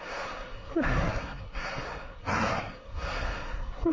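A person breathing hard after exertion: a run of heavy breaths in and out, about one a second, with a short voiced gasp about a second in.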